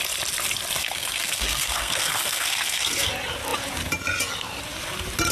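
Whole boiled eggs frying in hot oil in an aluminium kadhai: a dense, crackling sizzle. The sizzle eases about two and a half seconds in, and a few sharp knocks follow near the end.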